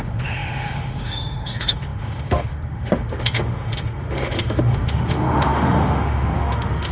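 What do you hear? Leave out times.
Irregular metallic clicks and clinks of hand tools as a socket and wrench are handled and fitted onto a brake caliper bolt.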